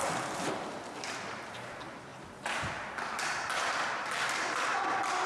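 Hockey game play in an echoing indoor rink: scattered sharp knocks and thuds of sticks, puck and boards, over a wash of crowd noise with a few voices.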